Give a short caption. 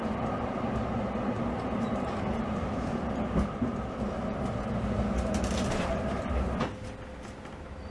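Oslo tram running along street track, heard from inside the front of the car: a steady rumble of motors and wheels on rail, with a few sharp clicks and knocks.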